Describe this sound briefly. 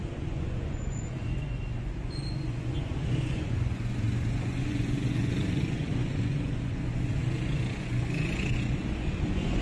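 City street traffic.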